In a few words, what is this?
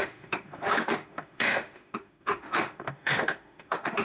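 wrench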